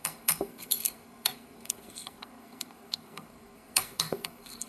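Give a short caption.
Steel pin punch and small metal parts clicking against a Weihrauch air rifle's steel receiver tube. Scattered single clicks.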